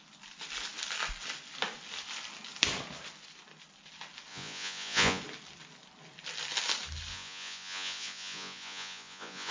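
Plastic wrapping of a small package crinkling and rustling as it is cut and pulled open with a pocket knife, with two sharp clicks about two and a half and four and a half seconds in.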